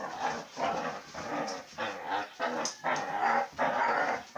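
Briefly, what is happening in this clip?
A dog growling in play with a chew toy in its mouth.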